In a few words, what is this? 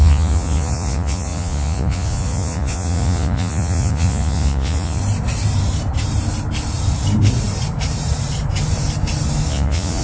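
spray can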